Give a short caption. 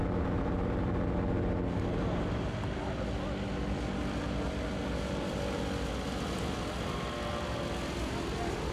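Aerolite 103 ultralight's engine and propeller droning steadily, heard from the cockpit.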